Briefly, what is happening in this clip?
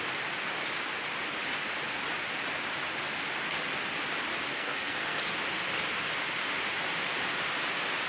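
Steady rain falling, an even hiss, with a few sharp taps of drops or knocks.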